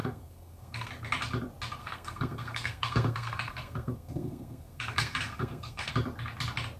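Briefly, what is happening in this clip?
Typing on a custom mechanical keyboard with Akko CS Matcha switches on a DZ60RGB board: quick runs of key clicks in bursts with short pauses. A steady low hum sits underneath.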